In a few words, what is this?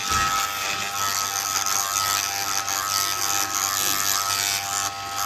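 hair clipper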